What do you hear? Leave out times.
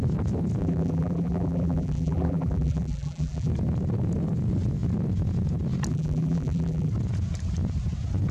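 Wind buffeting the microphone.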